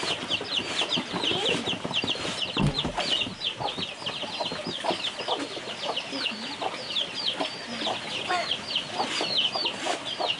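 Chickens: many chicks peeping continuously in rapid, high, short calls, with softer clucking lower down. A single low thump comes about two and a half seconds in.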